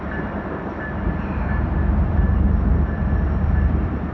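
Kansas City Southern diesel-electric freight locomotives pulling away with a steady engine rumble that grows louder about two seconds in.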